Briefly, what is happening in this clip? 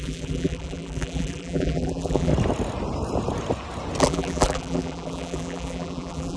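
Wind buffeting the microphone of a moving bicycle: a loud, low rumble that swells and eases as the rider goes.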